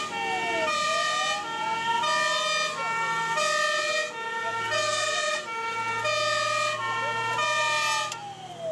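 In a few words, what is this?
fire engine siren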